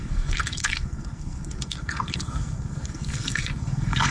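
A hand groping through the mud and shallow water of a flooded rice paddy, feeling for apple snails: a few short wet squelches and splashes.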